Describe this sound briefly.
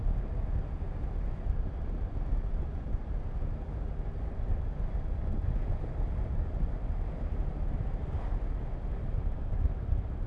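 Riding on a Yamaha Tracer 9 GT: wind rushing over the rider's camera microphone, with the bike's three-cylinder engine running steadily underneath.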